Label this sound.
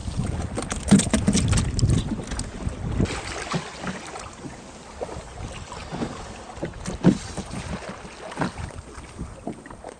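wind noise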